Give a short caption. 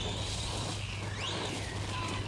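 Losi Lasernut RC truck's brushless electric motor whining in short rising sweeps as it is punched again and again, with a rough rushing noise underneath.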